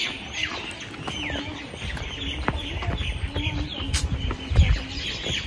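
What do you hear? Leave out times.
Many small birds chirping and twittering all through, with a few short low thumps.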